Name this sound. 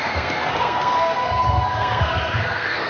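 crowd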